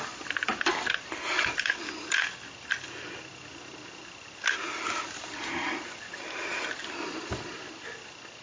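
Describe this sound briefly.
Hot glue gun being worked around a speaker in a plastic case.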